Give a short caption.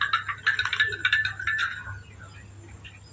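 A metal spoon clinking lightly against a glass of milk as it is stirred: a run of small ticks.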